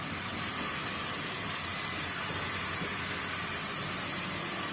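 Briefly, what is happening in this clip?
Large industrial band saw running and ripping timber, a steady hissing saw noise with a faint steady tone.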